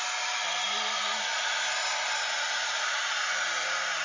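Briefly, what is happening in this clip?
Kitfort handheld vacuum cleaner running steadily with a crevice nozzle on a car's floor mat: a constant motor whine and rush of air.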